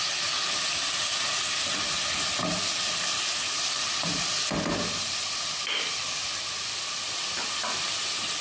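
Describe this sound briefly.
Chicken carcass, onion and garlic frying in olive oil in a metal pot, sizzling steadily, while a wooden spoon stirs them and knocks against the pot now and then.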